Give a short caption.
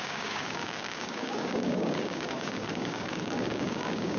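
Steady rain falling on a flooded street, a continuous hiss of drops on standing water.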